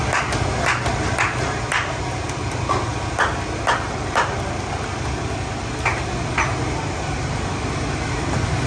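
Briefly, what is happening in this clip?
Sharp metallic clinks with a short ring, in irregular clusters of two to four, over a steady hum of street noise: metal utensils striking steel pots or plates.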